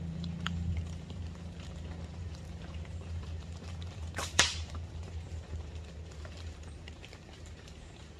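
A slingshot shot: one sharp snap of the rubber bands and pouch on release, about halfway through, over a faint low steady hum.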